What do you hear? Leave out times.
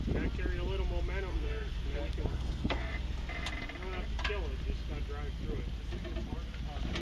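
Four-door Jeep Wrangler JK's engine running low and steady as it crawls slowly over a rock ledge.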